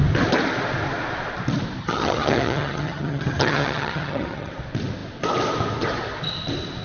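Squash rally: the ball struck by rackets and smacking off the court walls in a series of sharp, echoing hits, with a brief high squeak near the end.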